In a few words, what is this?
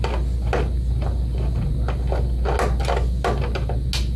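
screwdriver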